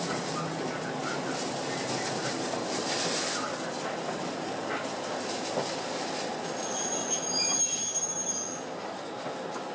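Yoro Railway electric train running with a steady rumble, heard from inside its rear cab as it slows into a station. About six and a half seconds in, a high-pitched squeal sets in for a couple of seconds as it brakes.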